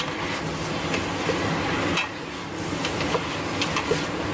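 Stingray pieces sizzling in hot oil in a pot while a metal spoon stirs them, clinking against the pot now and then.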